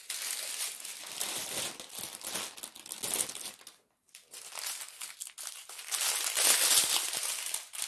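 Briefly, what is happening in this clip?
Plastic crinkling and rustling as strips of small sealed plastic bags of diamond-painting drills are handled and pulled about.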